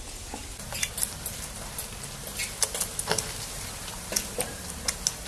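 A person chewing a fried semolina (suji) snack close to the microphone, with many scattered short, sharp crunches and mouth clicks.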